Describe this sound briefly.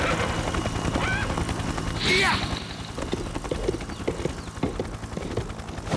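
A horse whinnying.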